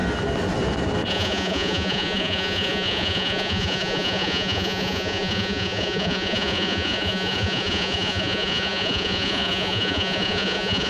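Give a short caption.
Underground metro station ambience.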